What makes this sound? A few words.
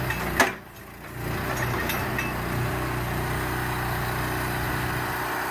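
post driver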